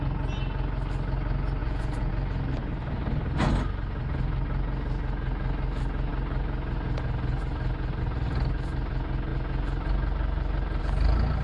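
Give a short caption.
Vehicle engine idling steadily.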